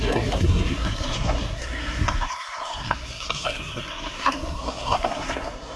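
Bicycle riding noise picked up by an action camera: wind rumble on the microphone and tyres rolling over a trail, with scattered clicks and rattles from the bike. The heavy rumble cuts off abruptly about two and a half seconds in, leaving a quieter rolling noise with more clicks.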